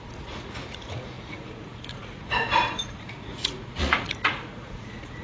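Chopsticks and tableware clinking against plates, bowls and glasses at a dinner table: a few sharp taps in the second half, one more near the end.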